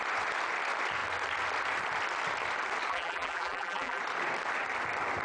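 Audience applauding: dense, steady clapping that begins to thin near the end.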